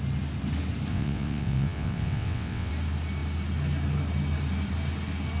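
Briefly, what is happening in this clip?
Volvo Neobus Megaplus B290R city bus driving along, heard from inside the passenger cabin: a steady low engine and road drone.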